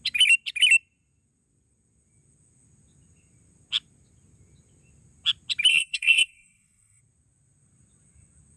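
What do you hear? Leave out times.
Sooty-headed bulbul (kutilang) calling.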